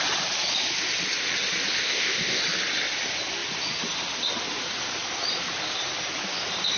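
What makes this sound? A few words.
water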